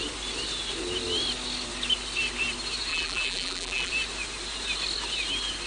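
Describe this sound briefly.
Night chorus of crickets and other insects: dense high chirping over a steady high trill.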